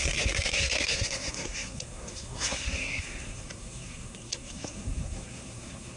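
A baitcasting rod and reel handled in a plastic fishing kayak. There is a brief hissing rush with a steady hum over the first second and a half, then scattered sharp clicks and knocks. A short falling whistle comes near the middle.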